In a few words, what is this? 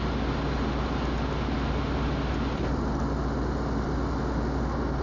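traffic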